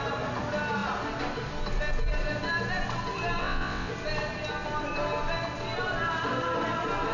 Av. 33 #83a-2 a, Medellín, Antioquia, Colombia - Ambiente Tienda La Vaquita
Ambiente grabado en tiendas la vaquita de la castellana.
Sonido tónico: música, voces
Señal sonora: paquetes, pasos, bolsas, viento, sonido de máquina lectora de precios.
Equipo: Luis Miguel Cartagena Blandón, María Alejandra Flórez Espinosa, Maria Alejandra Giraldo Pareja, Santiago Madera Villegas, Mariantonia Mejía Restrepo.